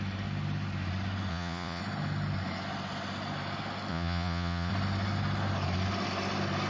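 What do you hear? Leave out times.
John Deere 8410's 8.1-litre six-cylinder turbocharged diesel running steadily under load while it pulls a New Holland BigBaler 9080 large square baler through hay.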